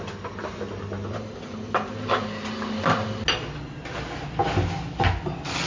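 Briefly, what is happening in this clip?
Plastic bags rustling and plastic food-storage containers being handled, with a run of sharp clicks and knocks as vegetables are packed into them.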